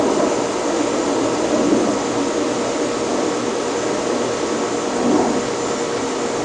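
Southern Fan Co. Tara ceiling fan running, a steady rush of moving air with a faint steady hum and gentle swells.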